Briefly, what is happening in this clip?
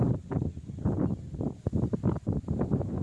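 A run of irregular knocks and rustles.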